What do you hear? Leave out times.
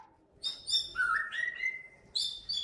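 White-rumped shama (murai batu) of the Kalimantan type singing nonstop, phrase after phrase with only short pauses. Clear rising and falling whistles alternate with fast runs of repeated rattling notes.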